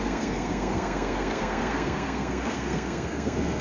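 Surf breaking and washing up a sandy beach, a steady rush of sea noise, with wind rumbling on the microphone.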